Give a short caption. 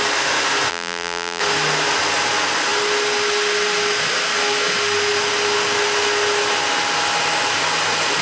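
High-Z S-1000 CNC router's spindle running at 25,000 rpm while a 0.7 mm engraving bit mills a design into a wooden door sign: a steady, even machine noise.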